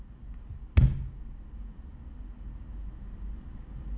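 A single sharp knock about a second in, the loudest sound, with a short low ring after it, over a steady low hum.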